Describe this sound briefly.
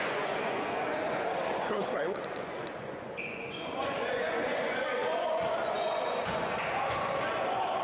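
Crowd voices and shouting echoing in a school gym during a basketball game.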